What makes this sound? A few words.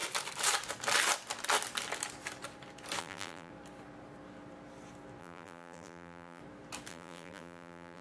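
card pack wrapper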